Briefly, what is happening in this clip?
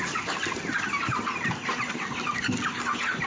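A large flock of broiler chickens peeping and clucking all together while being fed.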